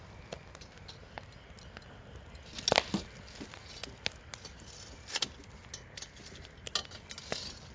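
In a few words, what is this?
campfire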